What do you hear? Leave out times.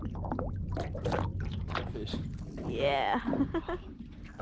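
A few wordless voice sounds, exclamations or laughter, over a steady low rumble of outdoor background noise.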